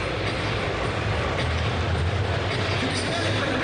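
Basketball arena crowd noise: a steady, dense din of many voices with a low rumble underneath.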